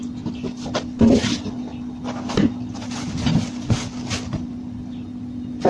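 Kitchen handling sounds: a few sharp knocks and clatters of pots or utensils, the loudest about a second in and again near the end, over a steady low hum.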